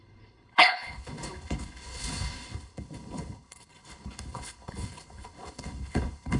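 A short, sharp animal cry about half a second in, then irregular scuffling and soft thumps as a lamb and a puppy move about on a rug and wooden floor.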